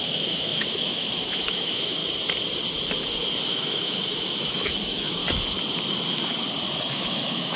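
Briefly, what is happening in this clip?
Steady, high-pitched insect chorus droning without a break, with scattered light clicks over it.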